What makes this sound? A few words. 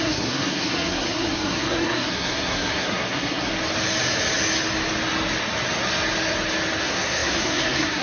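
machine hum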